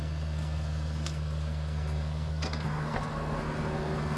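Kubota KX057-5 mini excavator's diesel engine running steadily while it works. A few sharp clicks and crackles come a little past halfway, followed by a rougher rushing layer over the engine.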